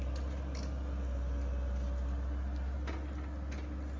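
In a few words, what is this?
excavator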